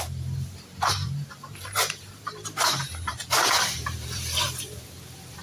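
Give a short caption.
Long-pole harvesting sickle (egrek) cutting oil palm fronds high in the crown.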